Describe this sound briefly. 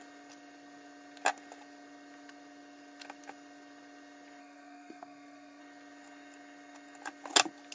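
Food-prep handling on a plastic cutting board: a few light knocks and ticks as raw bacon strips are laid out and a silicone basting brush is handled.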